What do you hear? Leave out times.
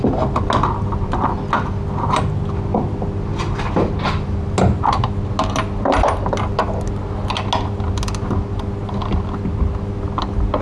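Hand socket ratchet clicking in irregular runs as a bolt at the serpentine belt tensioner of a Mercedes M104 engine is worked, with the odd clink of metal tools.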